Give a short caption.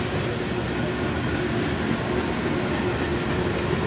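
Freight cars of a mixed freight train rolling past at steady speed.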